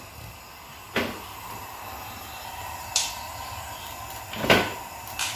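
About five short, sharp knocks and clatters from handling cookware at a gas stove, spaced a second or so apart, the loudest a little before the end, over a low steady background.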